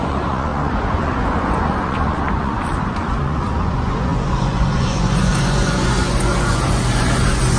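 Road traffic noise, with a vehicle's low engine hum coming in about halfway through and growing slightly louder.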